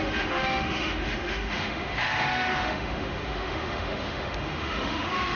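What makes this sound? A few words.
air horn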